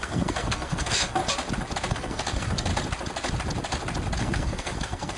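Vintage stationary engine running, a fast, steady clatter of knocks and clicks from its moving parts, with louder sharp beats about a second in and again near the end.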